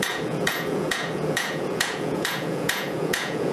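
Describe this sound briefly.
Hand hammer striking a red-hot 5160 steel knife blade on an anvil to shape it.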